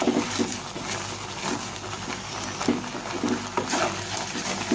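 Spatula stirring and scraping thick, reducing milk in a nonstick pan, with irregular soft scrapes and plops as the bubbling milk mass turns into palkova (milk khoa).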